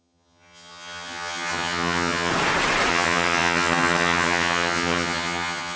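Concert hall audience applauding, swelling in from near quiet about half a second in to full, dense applause that holds and eases slightly near the end.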